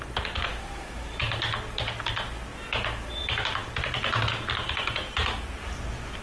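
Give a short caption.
Typing on a computer keyboard.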